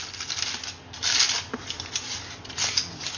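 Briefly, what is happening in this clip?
Crinkly rustling and rubbing as raw pork skin is wiped dry by hand, in uneven strokes with a few short pauses.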